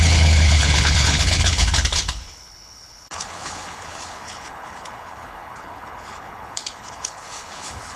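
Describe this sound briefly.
1986 Ford F250 started up through a new Cherry Bomb glass pack muffler.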